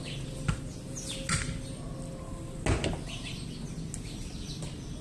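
A Beretta 950 .22 pocket pistol being handled in gloved hands and set down on a workbench mat: a few sharp clicks and knocks, the loudest about one and a half and two and a half seconds in, with faint high chirps in between.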